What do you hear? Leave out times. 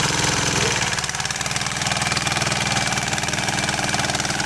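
Yağmur YET-510 walk-behind rotary tiller running steadily as it works through garden soil.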